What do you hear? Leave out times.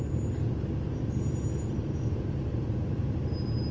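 Cummins ISL9 diesel engine of a NABI 416.15 transit bus idling steadily, heard from inside the bus.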